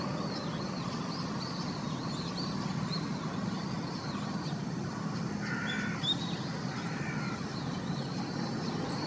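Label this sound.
crow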